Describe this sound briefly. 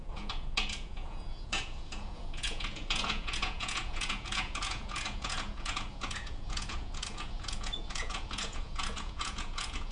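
Hand ratchet wrench clicking in quick runs as it turns the muffler mounting bolts on a Harley-Davidson Dyna. It starts with a few scattered clicks.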